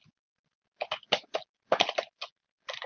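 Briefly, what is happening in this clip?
Computer keyboard typing: a quick, irregular run of key clicks as a short word is typed.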